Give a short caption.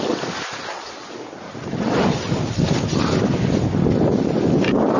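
Wind buffeting the camera microphone while skis scrape and carve across packed snow.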